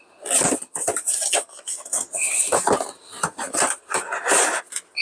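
Cardboard headphone box being opened and handled: a string of short taps and scrapes as the flap and inner card are moved, with a longer rustling scrape near the end.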